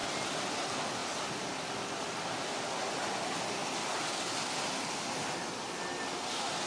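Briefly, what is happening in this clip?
Small sea waves washing onto a sandy beach, a steady rush that swells and eases, with wind on the microphone.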